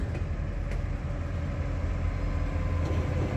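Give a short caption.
CSX rail train's freight cars and rail-handling flatcars rolling slowly past at close range while backing onto a siding: a steady low rumble with clicking of wheels over the rail joints.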